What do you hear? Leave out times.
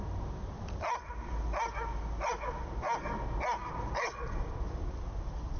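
A Dobermann and an Irish Wolfhound at rough play.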